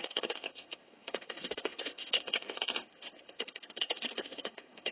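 Chef's knife rapidly chopping roasted red peppers fine on a cutting board: a fast run of sharp taps, with a short break about a second in.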